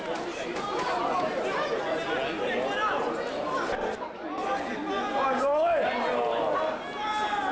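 Several people talking over one another: spectators chatting close to the microphone, with no single voice standing out.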